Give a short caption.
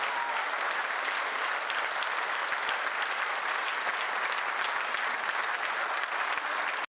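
Audience applauding, a dense clatter of many hands.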